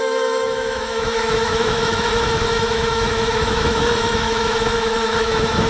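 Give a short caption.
Miniquad's brushless motors and propellers whining steadily at a near-constant pitch, heard close up from the arm.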